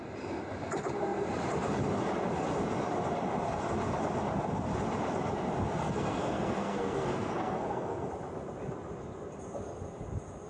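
Class 444 Desiro electric multiple unit running past the platform. Its noise builds over the first two seconds, stays loud for about six, then fades as the train draws away.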